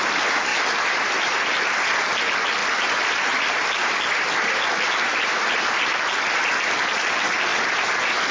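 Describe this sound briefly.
Concert audience applauding, a dense, steady clapping of many hands that holds an even level throughout.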